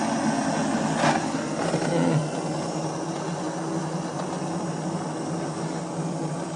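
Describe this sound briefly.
A handheld gas torch's flame hissing steadily as it lights paper and wood kindling in a potbelly wood stove.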